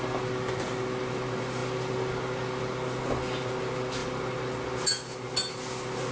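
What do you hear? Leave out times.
A steady hum from a kitchen appliance, with a few scattered clinks and knocks of pots and utensils.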